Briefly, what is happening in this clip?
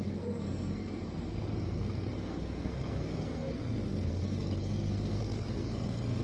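Scania K270IB bus engine running under way, heard from inside the passenger cabin: a steady low drone whose pitch shifts up and down slightly a few times with the road noise.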